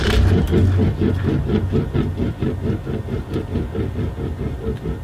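An egg drops into a wok with a single sharp knock. It is followed by a steady, rhythmic low buzz from the induction hob heating the wok, pulsing about five times a second and slowly getting fainter.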